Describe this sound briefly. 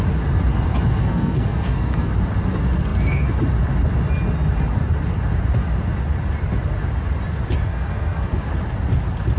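Diesel train rumbling steadily past, a low rumble with a few light clicks over it.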